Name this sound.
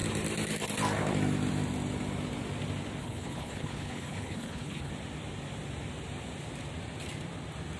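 traffic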